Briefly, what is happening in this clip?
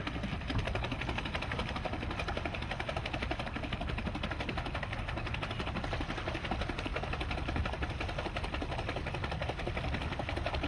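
A hand rapidly and repeatedly slapping and splashing the surface of shallow water in a steady fast rhythm, done to call fish in.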